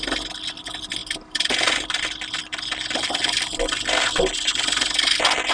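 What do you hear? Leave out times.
Pencil rubbing and scratching on drawing paper in irregular, repeated shading strokes.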